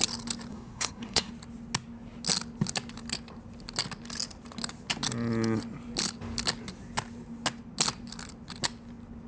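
Poker chips clicking as a player shuffles them in one hand at the table: irregular sharp clicks, several a second. A short low vocal sound comes about halfway through, over a faint steady hum.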